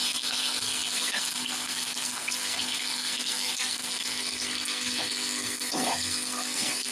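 Sliced onions frying in a pot of hot oil: a steady sizzle, with a few light knocks of a metal ladle against the aluminium pot, the sharpest about six seconds in.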